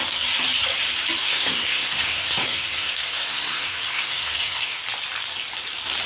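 Chicken pieces sizzling in oil in a wok with garlic-ginger paste and whole spices, stirred with a spatula that gives a few light scrapes against the pan. This is the frying (bhuna) stage, where the meat is lightly browned before yogurt goes in.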